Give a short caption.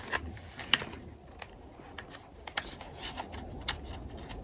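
Pages of an old picture book being turned by hand.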